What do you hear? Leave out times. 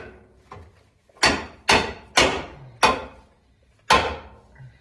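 Rubber mallet striking a steel skid plate support bracket to drive it into place under the truck, each blow with a short ring.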